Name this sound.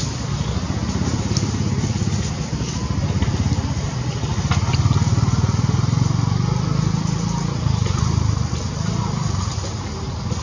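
motor vehicle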